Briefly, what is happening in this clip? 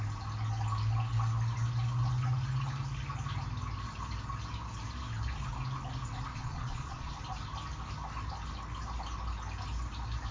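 Aquarium water circulating: a steady trickle of water with a low hum underneath.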